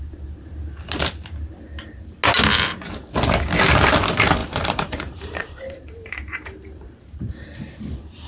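Small hardware and its packaging being handled by hand: a sharp clack about two and a half seconds in, then a couple of seconds of rustling and small clicks.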